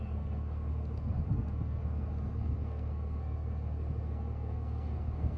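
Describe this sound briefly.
Vehicle engine idling steadily: an even low hum.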